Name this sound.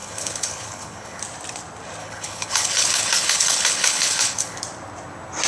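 airsoft gun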